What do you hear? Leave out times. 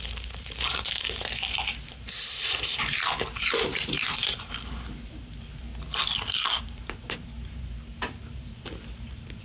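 Close-miked crunching and chewing of a deep-fried corn dog's crisp batter crust.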